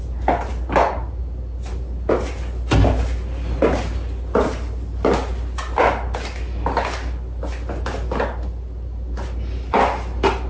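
High-heeled pumps clicking on a ceramic tile floor with each step of a walk, about a step every half second, with a short pause near the end before a couple more steps.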